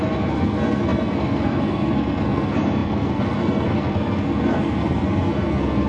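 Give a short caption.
Cummins ISL9 diesel engine of a 2011 NABI 416.15 transit bus, heard from the back seat inside the cabin, running at a steady drone with no rise or fall in pitch.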